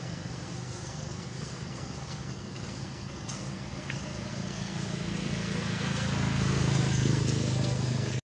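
Low, steady engine hum of a motor vehicle over outdoor background noise, growing louder about six and a half seconds in and then easing off.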